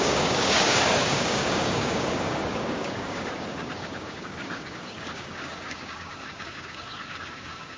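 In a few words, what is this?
ocean waves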